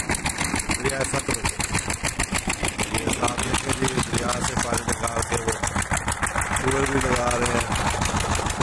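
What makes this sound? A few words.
engine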